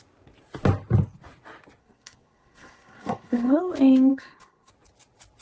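Two dull knocks on a wooden tabletop about half a second in, then a short wordless hum, with light clicks of small buttons and paper being handled.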